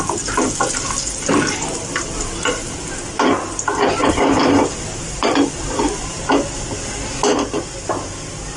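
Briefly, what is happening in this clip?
Garlic, cumin, mustard seeds and curry leaves sizzling in hot oil in a small frying pan while a spoon stirs and scrapes the pan.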